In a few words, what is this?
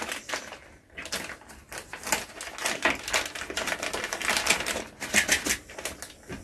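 plastic bag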